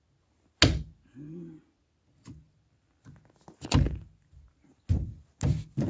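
Sharp metal knocks and clunks from a car's front disc brake caliper assembly being handled and fitted, a handful of separate hits spread over several seconds, the first the loudest.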